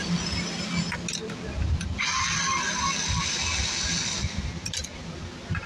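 Electric drill-driver unscrewing the mounting screws of a microwave oven's timer, its motor spinning for about two seconds in the middle, with a few sharp clicks before and after.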